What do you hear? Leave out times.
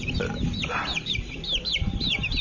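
One-month-old Pama chicks peeping.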